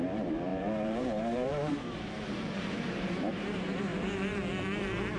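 KTM 250 SX two-stroke motocross engine ridden hard, its pitch rising and falling quickly as the throttle is worked over rough ground.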